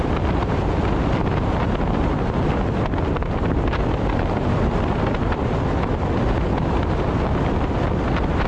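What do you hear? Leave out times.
Steady rush of wind and road noise from a car travelling at expressway speed, with no engine note standing out and no breaks.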